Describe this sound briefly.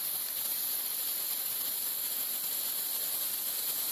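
Rainforest insect chorus: a steady, high-pitched shrill drone of many insects.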